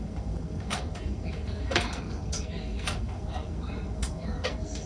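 Irregular light clicks and ticks, about two a second, from working a hot glue gun along the edge of a plastic drawer, over a faint low rumble.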